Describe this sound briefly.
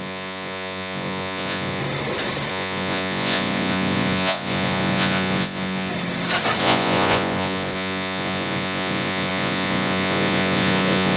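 Metal lathe running, turning a steel workpiece.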